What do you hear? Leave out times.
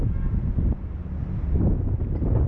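Loud, steady wind rumble on the microphone of a moving Kymco Xciting 250 maxi-scooter, with the scooter's running noise mostly buried beneath it.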